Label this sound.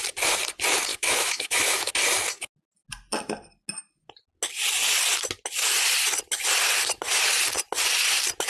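kinetic sand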